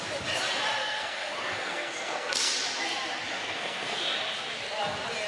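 Karate students working in pairs: scattered sharp slaps of hands on partners' uniformed arms and shoulders, with cotton uniforms snapping on fast strikes. One crack about halfway through is the loudest, over a steady murmur of many voices.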